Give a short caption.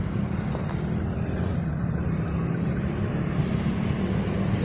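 A motor running steadily, a low even hum under outdoor air noise.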